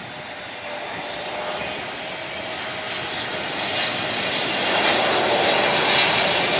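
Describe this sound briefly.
Boeing 777 jetliner flying in on approach with its landing gear down.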